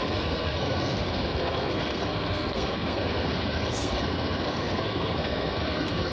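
Stream water pouring over a low step and churning into white foam: a steady, dense rush that cuts off suddenly at the end.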